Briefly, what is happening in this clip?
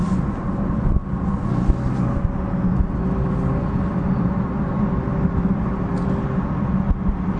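Dodge Charger SRT Hellcat Widebody's supercharged V8 cruising at a steady highway speed, heard from inside the cabin as a steady low drone under road noise.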